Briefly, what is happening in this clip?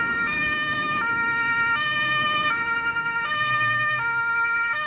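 German two-tone siren (Martinshorn) of a MAN roll-off fire truck, alternating steadily between its two tones as the truck drives past, with the truck's engine and tyres beneath.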